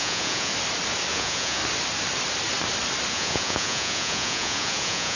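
Steady hiss of a 1950s film soundtrack, with a couple of faint clicks past the middle and a sharper pop near the end.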